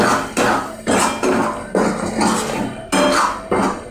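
Metal spatula scraping and stirring a masala paste around a steel kadai in repeated strokes, the paste of onion, garlic, ginger and chilli being fried down.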